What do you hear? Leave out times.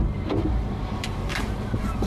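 Inside a car cabin: a steady low rumble with a few light clicks and knocks.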